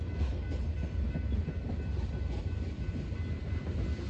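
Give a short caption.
Union Pacific freight train's tank cars and covered hopper cars rolling past: a steady low rumble of steel wheels on rail, with clicks as the wheels cross rail joints and a steady high-pitched whine.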